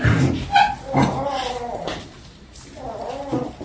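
Wordless human vocal sounds, drawn out and low, coming in several stretches with short pauses between them.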